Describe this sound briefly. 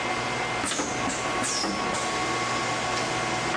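Automatic gear-crimp station's machinery running: a steady hum with a constant whine.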